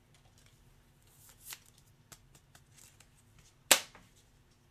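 Trading cards being handled, with faint rustles as the cards slide against each other and one sharp click about four seconds in.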